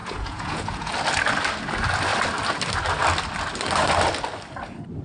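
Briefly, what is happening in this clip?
Small dead conifer trees being pushed over and pulled down through standing branches: dry twigs crackling and snapping, with branches rustling, in several long bursts.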